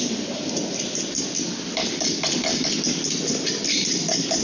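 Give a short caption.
Thin tin-can moulds being crumpled and peeled off cast pieces by hand.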